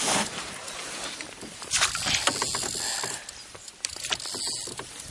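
Oars of a small rowboat pulling through lake water, the water swishing with each stroke, the two clearest strokes about two seconds apart.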